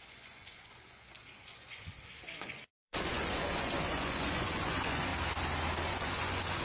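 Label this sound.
rain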